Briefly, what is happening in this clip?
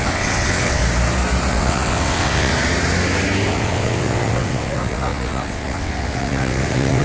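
Street traffic.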